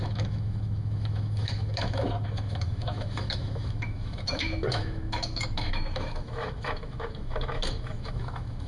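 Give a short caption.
Metal clinks of steel bolts being handled and threaded into an intake manifold, with irregular clicking of a hand ratchet as the bolts are run down.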